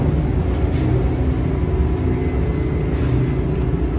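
Elevator car in motion, heard from inside the car: a steady low rumble with a faint hum.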